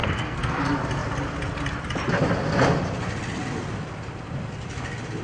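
Boat engine running with a steady low rumble, swelling in noisy surges about half a second in and again around two and a half seconds in.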